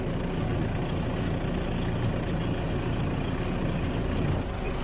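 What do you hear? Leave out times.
Small compact farm tractor's engine running steadily as it is driven through tall grass.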